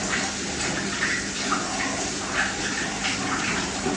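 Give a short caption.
Aquarium water running and bubbling steadily, with a faint steady low hum underneath.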